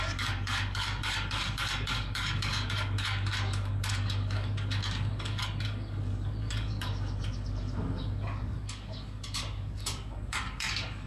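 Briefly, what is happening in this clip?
Metal hand tools and parts clinking and tapping in quick irregular runs, with a few louder knocks, over a steady low hum.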